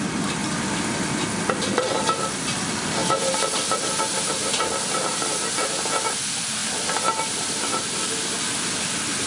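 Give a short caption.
Diced beef and garlic sizzling in an oiled frying pan over a gas wok burner, steady throughout.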